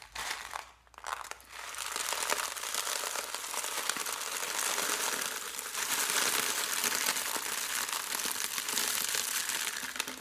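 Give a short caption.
Small plastic beads poured from a plastic bead tray into a glass dish of slime: a few scattered clicks.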